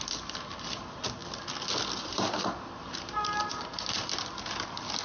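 Plastic zip-lock bag crinkling and crackling as it is handled and pulled open, with scattered small clicks and a sharper snap about two and a half seconds in.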